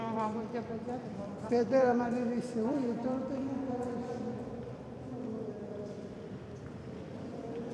Catedral, Salamanca, Espanha, Catedral ambient
Salamanca_Cathedral, people, spanish, kids, birds, interiors ressonace